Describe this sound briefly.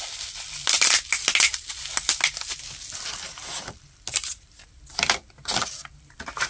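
Plastic bubble wrap and packaging crinkling and crackling as it is handled and dropped into a plastic bin.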